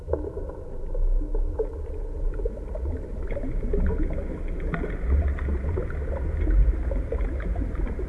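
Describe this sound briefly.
Low, steady rumbling ambient soundscape with scattered faint clicks and creaks.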